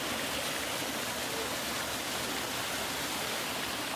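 Fast-flowing water rushing and foaming through a channel, a loud, steady rush with no let-up.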